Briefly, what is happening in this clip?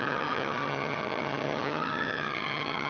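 Winjas spinning coaster cars running on the steel track overhead, the wheels giving a steady rumble with several whining tones that slide up and down in pitch.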